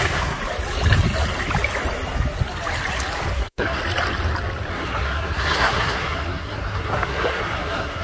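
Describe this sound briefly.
Small bay waves lapping and washing over a sandy, pebbly shore in soft hissing surges, with steady wind rumble on the microphone.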